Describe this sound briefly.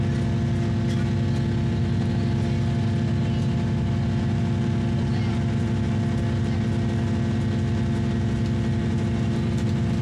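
Cummins NT855-5R diesel engine of a KRD MCW 302 diesel railcar pulling the moving train, heard from inside the passenger cabin as a loud, steady hum with several steady tones.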